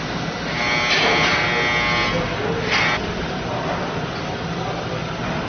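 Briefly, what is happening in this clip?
Hand-turned screw-type bushing press pushing a polyurethane bushing into a BMW E46 M3 rear subframe, going in with less force than expected.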